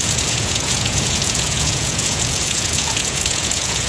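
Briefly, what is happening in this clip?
Heavy rain falling steadily on tree foliage, an even, unbroken hiss of drops.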